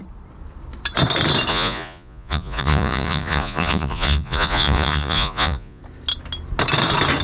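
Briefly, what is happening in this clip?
Glass bottles and jars clinking and knocking against each other and the plastic walls of a wheelie bin as they are lifted out one by one, with brief pauses between handfuls.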